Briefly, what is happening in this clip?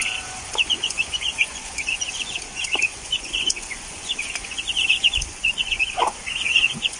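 Chicks peeping continuously in quick, short, high notes, with a hen clucking softly now and then.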